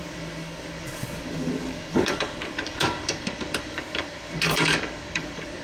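Shoe sole press being set and clamped onto a leather oxford on its last: a low hum at first, then mechanical clicks and knocks, with two short rushing bursts about two and five seconds in.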